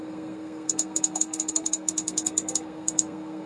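A quick run of light computer clicks, about eight a second for roughly two seconds starting about half a second in, then two more a little later, as the webcam view is stepped out from a close-up to a wide shot.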